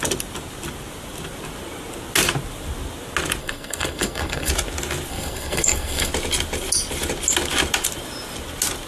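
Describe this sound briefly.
Scattered clicks, taps and light scrapes of a small screwdriver and fingers working on a netbook's motherboard screws and plastic case, with a few sharper knocks.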